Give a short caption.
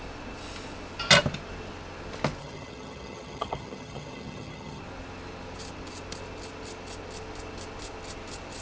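Steady background hum and noise at a repair bench, broken by a few sharp clicks and knocks of tools being handled.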